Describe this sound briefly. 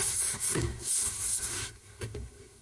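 Hands rubbing and sliding over a large cardboard box as it is turned over.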